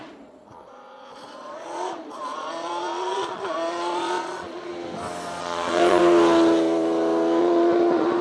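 Suzuki GSX-R 1300 Hayabusa inline-four motorcycle engine in a small hillclimb race car, revving hard. Its pitch climbs and drops sharply several times as it changes gear, growing louder as the car approaches and loudest about six seconds in.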